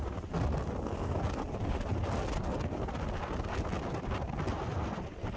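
Strong wind buffeting the microphone: a loud, steady rushing with a heavy low rumble, easing briefly near the end.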